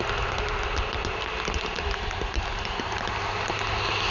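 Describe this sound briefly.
Rain with many sharp drop ticks close by, over a low steady rumble.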